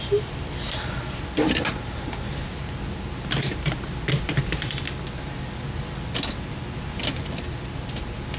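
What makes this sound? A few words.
clothes hanger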